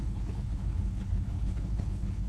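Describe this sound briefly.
1995 Pontiac Firebird Formula's 5.7-litre LT1 V8, fitted with long-tube headers, idling steadily with a deep exhaust rumble.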